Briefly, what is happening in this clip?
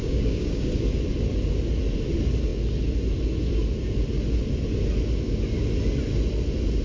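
Steady low rumble inside the cabin of a Boeing 737-800 on final approach: its CFM56 turbofan engines and the airflow, heard from a seat over the wing.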